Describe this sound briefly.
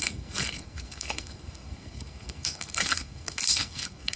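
Glossy slime being squeezed and pressed by hand, making irregular sticky clicks and small crackling pops, with a couple of quieter pauses.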